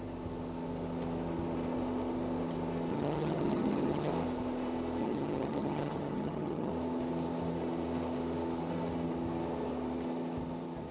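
Aircraft engines droning as heard inside the cabin in flight: a steady hum of several held tones over a rushing noise. It fades up over the first couple of seconds and fades down near the end.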